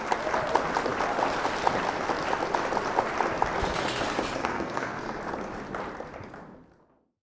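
Crowd applause: dense clapping from many hands that tails off and stops about six and a half seconds in.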